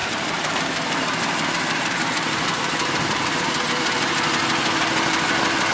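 The 7.4-litre V8 of a 1998 GMC 3500HD tow truck idling steadily, growing a little louder toward the end.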